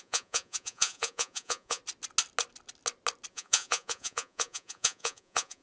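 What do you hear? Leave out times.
A pocket cajón, a small handheld wooden cajón, played with the fingers in a samba groove with a variation: a fast, steady run of crisp wooden taps with louder accents. It is played with its sound hole facing backwards, which changes its timbre.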